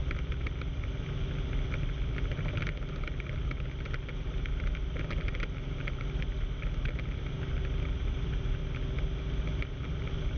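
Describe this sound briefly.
Helicopter in flight, heard from inside the cabin: a steady drone of engine and rotor with a low rumble and a constant hum.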